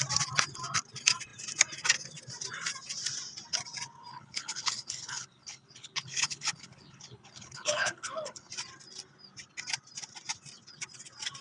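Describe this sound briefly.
Dry soil in a clay flowerpot being scraped and dug by hand and with a stick: many short scrapes and taps.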